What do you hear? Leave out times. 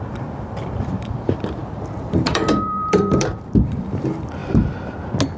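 Steel cabinet smoker door being swung shut and latched.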